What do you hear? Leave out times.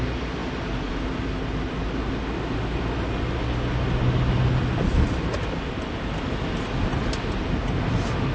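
Steady in-cabin driving noise from a car: engine hum and tyre noise on a wet, snowy road.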